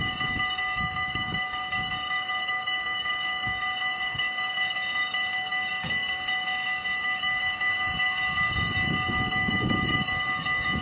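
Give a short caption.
Dutch level-crossing warning bells ringing without a break, a steady ringing at several pitches that starts suddenly as the crossing activates. They warn of an approaching tram. Irregular low rumbles come and go underneath.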